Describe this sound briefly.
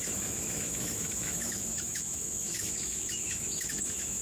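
Hummingbirds at a nectar feeder.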